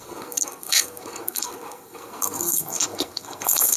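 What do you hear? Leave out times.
Close-miked chewing of stir-fried chow mein noodles with vegetables, with many short wet clicks and crunches, and a fork working through the noodles on the tray.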